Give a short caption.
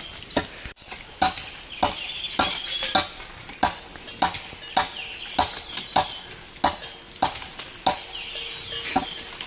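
Steady chopping.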